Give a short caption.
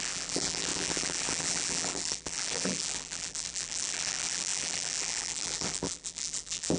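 Soft rustling and handling noise with scattered light taps and clicks.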